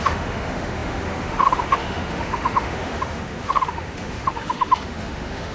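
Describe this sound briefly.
Forest ambience.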